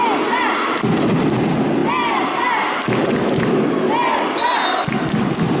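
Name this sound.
crowd chant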